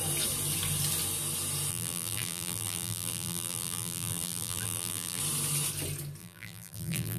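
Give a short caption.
Tap water running into a stainless steel sink as a squid is rinsed under the stream.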